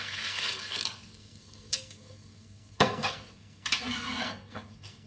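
Liquid pouring into a stainless steel pan, the pour stopping about half a second in, then a few knocks and clanks of the metal pan being handled on the gas hob, the loudest about two and a half seconds in.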